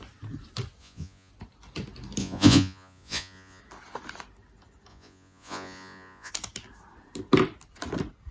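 Paper and plastic being handled: a clear plastic zip pouch of banknotes and a card in a ring binder, giving a scatter of short sharp clicks and taps with light rustling between, the loudest about two and a half seconds in and again near the end.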